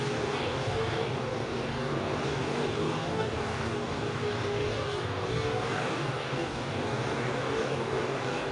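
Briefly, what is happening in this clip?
A pack of crate-engine dirt-track race cars running laps together: a loud, continuous engine drone whose pitch wavers slightly as the cars go round the oval.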